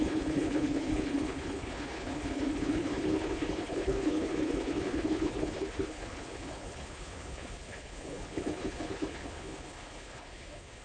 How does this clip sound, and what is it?
The Fridge is cooling down the temperature using a compressor.